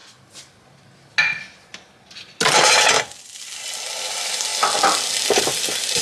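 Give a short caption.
Imitation crab sticks frying in a nonstick pan and being turned with wooden chopsticks.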